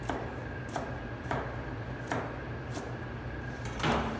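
Chef's knife chopping celery on a plastic cutting board: five separate cuts, about one every half second to second, then a louder knock about three and a half seconds in. A steady low hum runs underneath.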